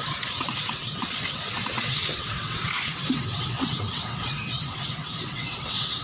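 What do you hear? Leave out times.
Continuous fast, high-pitched chirping, evenly repeated, over a steady high tone.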